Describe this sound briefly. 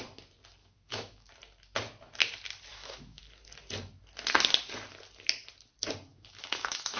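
Thick crunchy slime squeezed, pressed and folded by hand, making a dense run of irregular crackling and popping.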